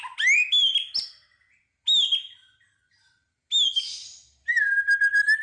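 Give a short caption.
White-rumped shama singing.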